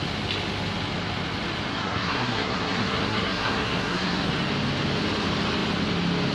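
Komatsu PC78UU compact excavator's diesel engine running steadily under load while the machine works its bucket against a masonry wall.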